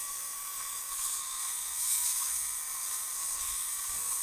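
Dental air syringe hissing as it blows air over the prepared tooth to dry it, the hiss swelling at the start and again about two seconds in.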